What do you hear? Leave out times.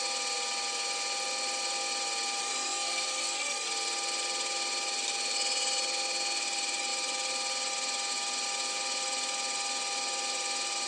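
Metal lathe running steadily with a whine of several steady tones while a carbide tool faces an aluminium plate.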